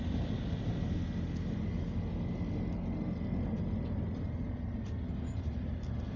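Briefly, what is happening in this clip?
A moving road vehicle: a steady engine hum under continuous road and tyre rumble, with a faint steady high whine.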